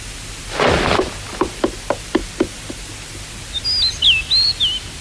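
Light footsteps on wooden floorboards, a quick run of about seven steps, followed by a few short bird chirps and a single knock near the end.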